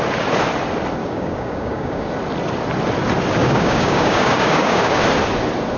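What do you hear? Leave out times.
Ocean surf: waves breaking and washing in.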